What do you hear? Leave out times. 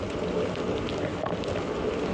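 Bicycle riding noise: tyres rolling over a rough surface with a steady crackling rush and irregular knocks and rattles.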